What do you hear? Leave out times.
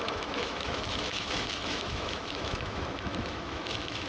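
Steady rolling noise with frequent crackling ticks throughout: tyres running over a rough asphalt path, with rattle from the moving camera.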